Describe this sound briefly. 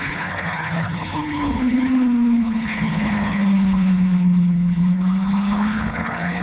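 Suzuki GSX-R1000 sport bike's inline-four engine from onboard.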